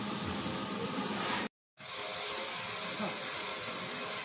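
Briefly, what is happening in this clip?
Steady hiss of steam from a steam locomotive standing at the platform, broken by a brief silent cut.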